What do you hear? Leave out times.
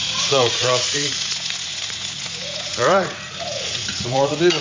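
Meat sizzling in hot fat in a stainless steel frying pan while the pieces are turned and lifted out with a spatula.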